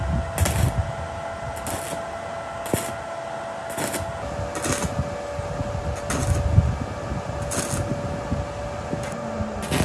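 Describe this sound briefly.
Angle grinder grinding a steel square-tube frame.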